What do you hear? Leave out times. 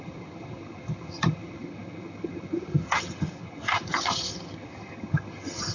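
Hard plastic trading-card holders clicking and clacking as they are set down and shuffled on a table, with a few short sliding scrapes.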